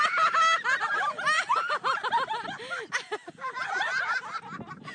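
A sudden high-pitched scream, then several voices laughing in rapid, high-pitched peals that keep on.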